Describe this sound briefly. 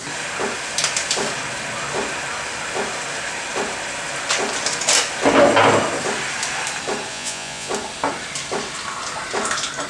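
Gas stove burner hissing under a small saucepan of heating water, with faint clicks.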